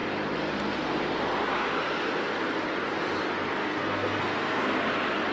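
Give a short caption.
Street traffic and rushing wind heard from a moving electric bicycle.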